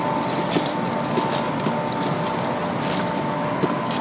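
Occasional light knocks and clinks of climbing gaffs and tool belts on wooden utility poles, over a steady outdoor background with a faint constant hum.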